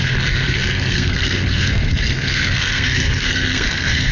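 Spinning reel cranked steadily to bring in a hooked bass, a continuous whirr with a slight waver.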